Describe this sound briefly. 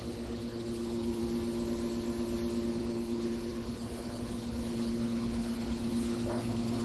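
Hydraulic scrap metal baler's power unit, an electric motor driving a hydraulic pump, running with a steady loud hum.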